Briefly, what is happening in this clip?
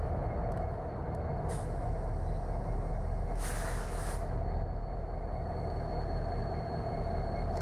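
Norfolk Southern SD70ACe diesel locomotives, with EMD two-stroke V16 engines, running as they pull an empty tank car train at low speed.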